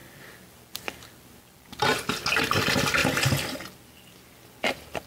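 Water poured into a glass jug of fresh parsley for about two seconds, starting about one and a half seconds in, with a few light clicks before and after.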